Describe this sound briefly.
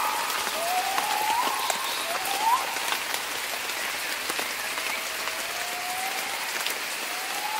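Steady rain with a bird calling over it.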